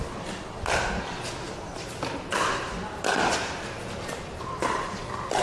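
Pickleball rally: a hard paddle strikes the plastic ball, with ball bounces on the court, as several sharp, short pops at uneven spacing over a faint hall murmur.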